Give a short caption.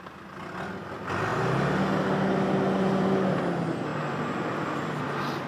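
Diesel engine of heavy construction equipment idling.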